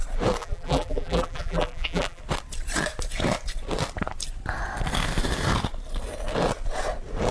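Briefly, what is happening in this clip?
Close-miked biting and chewing of a packed ball of shaved ice soaked in passion fruit pulp.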